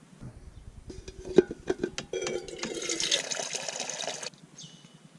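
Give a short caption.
Camp cooking gear being handled in a vehicle's storage drawer: scattered knocks and clatter of pots and containers.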